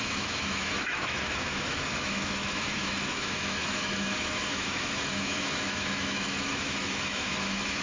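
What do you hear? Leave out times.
Service lift in a Vestas V80 wind turbine tower descending, its hoist running with a steady whir and hum.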